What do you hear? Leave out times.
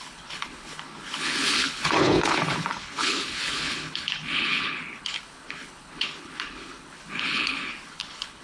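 Small clicks and rattles of a metal timing chain and plastic chain guides being handled and fitted onto an engine by hand.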